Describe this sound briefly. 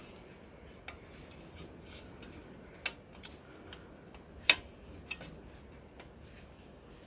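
A wrench working the oil-line fitting on a Ford 8N tractor: a few faint, scattered clicks.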